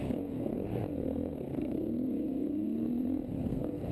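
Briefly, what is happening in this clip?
Honda CRF450R's single-cylinder four-stroke engine being ridden hard. Its pitch climbs and falls again and again as the throttle is opened and closed, with a few short throttle-offs.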